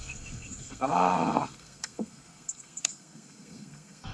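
Baitcasting reel's spool whirring briefly during a cast about a second in, followed by a couple of light clicks.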